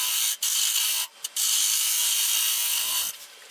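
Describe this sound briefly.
A small hollowing tool cutting into wood spinning on a Laguna Revo 1836 lathe.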